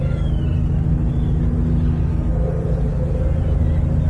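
Passenger ferry's engine running with a steady low drone, heard on board.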